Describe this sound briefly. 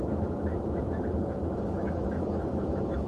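Jeep Wrangler Rubicon driving at steady speed, heard from inside the cabin: a low, even engine drone over road and tyre noise.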